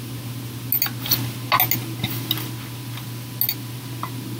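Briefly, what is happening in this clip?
A few sharp computer-mouse clicks over near-silent room tone.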